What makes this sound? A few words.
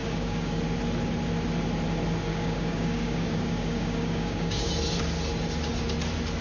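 noise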